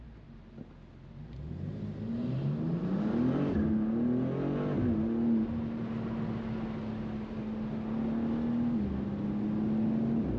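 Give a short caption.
BMW M2 G87 twin-turbo straight-six on the stock exhaust, driven on the road.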